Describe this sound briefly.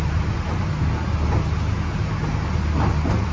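Steady low rumble inside a moving diesel passenger train carriage, from the engine and the wheels running on the rails, swelling and easing slightly, with a few faint clicks.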